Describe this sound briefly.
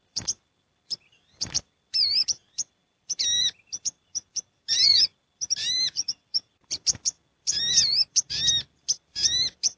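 Olive-backed sunbirds calling as a busy group: a dense run of short, high, sharp chirps, each arching up and down in pitch.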